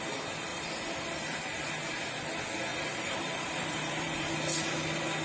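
Belt-driven metal lathe running steadily: a continuous motor-and-belt hum with a few steady tones. A brief click about four and a half seconds in.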